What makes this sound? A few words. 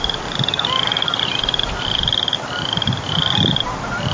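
frog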